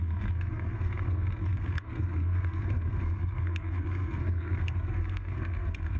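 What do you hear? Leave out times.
Steady low rumble of road vibration and wind on a seat-post-mounted GoPro Hero 2 in its housing, on a bicycle rolling along a paved road.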